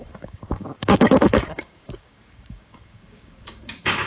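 Handling noise from a phone camera being moved and turned on its stand: a loud rattling clatter about a second in, scattered clicks, and a short scrape near the end.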